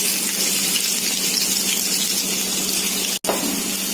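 Chopped shallots sizzling in hot coconut oil in a nonstick frying pan, a steady hiss, as the small onions start frying for a curry tempering. The sound cuts out for a split second about three and a half seconds in.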